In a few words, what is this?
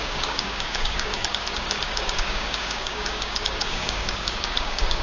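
computer keyboard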